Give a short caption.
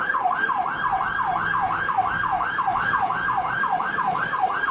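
Ambulance siren heard from inside the cab.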